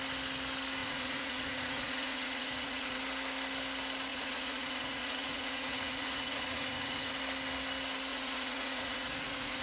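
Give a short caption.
Handheld electric mixer running steadily with a constant motor whine, its whisk beating a thin lotion mixture in a stainless steel bowl to thicken it.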